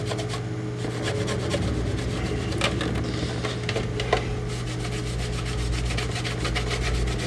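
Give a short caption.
A cloth rag rubbing and wiping paint over a plastic armor piece, a continuous scuffing friction sound, with a steady low hum underneath.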